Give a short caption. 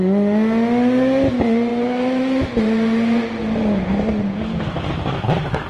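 Rally cars on a tarmac special stage passing one after another. The engines rev hard, and the pitch climbs through quick gear changes and drops on lifts into corners.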